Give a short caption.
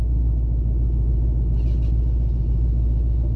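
Ford Mustang GT's V8 idling with a steady low rumble, heard from inside the cabin.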